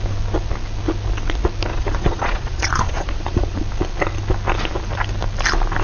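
A person chewing a mouthful of sandwich with the mouth closed: many small, irregular crunches and wet clicks, over a steady low hum.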